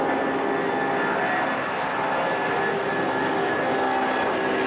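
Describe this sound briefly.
Airbus A330-300's twin Rolls-Royce Trent 700 turbofans at takeoff thrust as the jet climbs out past.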